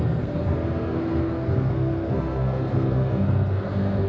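Steady low background sound of a large hall, a hum-like bed with sustained low tones that shift in pitch every second or so.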